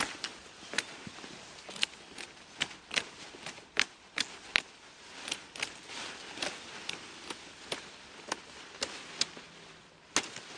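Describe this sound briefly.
Long-handled billhook chopping through brush and saplings.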